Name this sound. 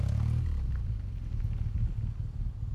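motorcycle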